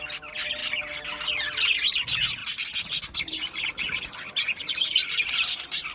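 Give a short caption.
A flock of budgerigars chattering and warbling, a dense stream of rapid, high chirps and squawks from many birds at once.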